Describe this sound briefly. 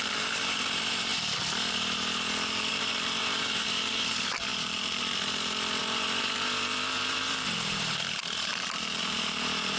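Off-road dirt bike engine running close to the microphone, its revs rising and falling over and over as the throttle opens and closes.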